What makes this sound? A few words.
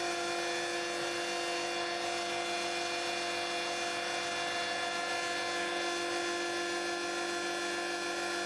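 hydraulic pump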